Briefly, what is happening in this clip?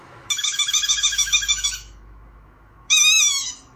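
A string of different animal-like sound clips played for a dog.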